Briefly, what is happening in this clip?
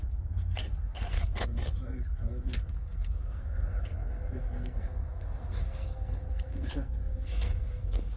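Men's voices talking now and then, over a steady low rumble, with scattered short clicks and scrapes.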